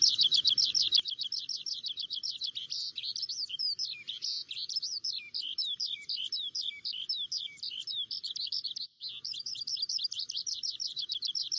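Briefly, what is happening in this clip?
Small birds chirping rapidly and without a break, a dense chorus of short high chirps.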